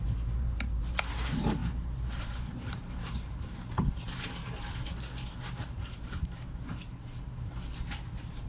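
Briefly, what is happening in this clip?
Handling of a FlySky FS-i6 radio transmitter: scattered clicks of its keys and toggle switches, a few short runs of beeps, and rustling and knocks as hands move it about.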